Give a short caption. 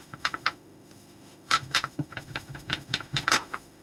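Handling noises on a hard work board: scattered taps and clicks as sugarcraft tools and a small plastic rolling pin are picked up, knocked and set down.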